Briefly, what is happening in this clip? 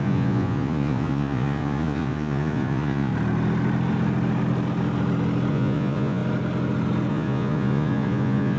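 Sonalika DI-50 RX tractor's diesel engine running steadily as the tractor pulls through deep paddy-field mud.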